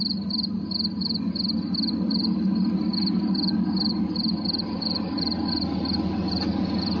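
A night insect chirping steadily in short, high chirps, about three or four a second, over a steady low rumble.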